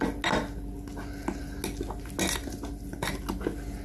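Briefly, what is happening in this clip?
Metal spoon stirring flour into thick pancake batter in a glass bowl, clinking and scraping against the glass at irregular intervals.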